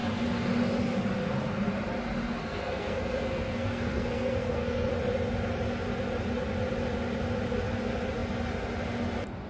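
Steady machinery hum aboard a container ship, with a low drone in it. It drops abruptly in level near the end.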